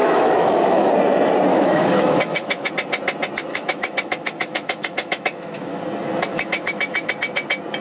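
A hand hammer strikes the red-hot iron axe head on a steel anvil in two quick runs of ringing blows, about seven or eight a second, with a short break between them. Before the hammering there is a steady rushing noise, which stops suddenly.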